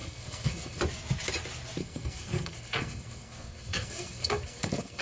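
Scattered light clicks and rubbing as fingers handle yellow plastic crimp connectors and wires while splicing a freezer's defrost heater wire, over a steady low hum.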